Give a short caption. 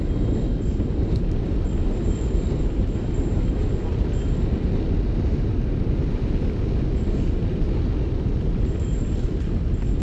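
Steady, loud rumble of a mountain bike riding fast down a dirt trail, with wind buffeting the action camera's microphone and tyres rolling over the packed dirt.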